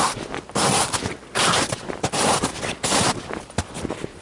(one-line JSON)
{"title": "Hures-la-Parade, France - Snowdrifts", "date": "2015-03-01 07:00:00", "description": "Walking in enormous snowdrift, in a holowed path. Winter is far to be finished, in this rough area.", "latitude": "44.26", "longitude": "3.40", "altitude": "1047", "timezone": "Europe/Paris"}